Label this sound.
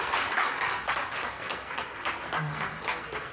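applause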